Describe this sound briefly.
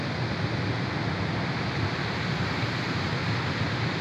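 Small waterfall spilling over stepped rock ledges into a forest stream: a steady rush of falling and flowing water.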